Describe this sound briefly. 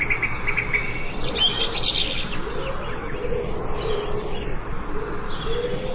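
Songbirds chirping and singing.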